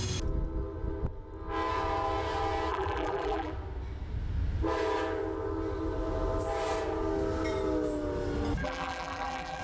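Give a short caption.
Diesel locomotive air horn sounding a series of long blasts and one shorter blast, over the low rumble of a passing train.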